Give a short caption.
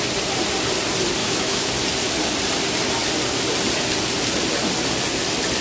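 Steady rush of a waterfall: falling water making a constant, even hiss.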